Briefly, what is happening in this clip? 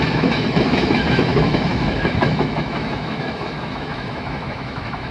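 Chu-Kuang Express passenger train, hauled by E205 electric locomotive, passing through a station without stopping. The sound grows as it approaches, the coach wheels clatter over the rails as they go by, and the train fades as it moves off.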